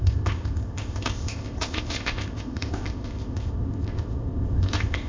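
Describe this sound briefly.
Clear plastic wrapping being torn and crumpled off an ink refill bottle, in runs of crinkling separated by short pauses.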